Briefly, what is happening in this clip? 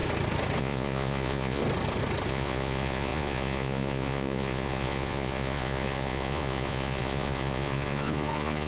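Track-Marshall crawler tractor's diesel engine running steadily, its note shifting a little now and then.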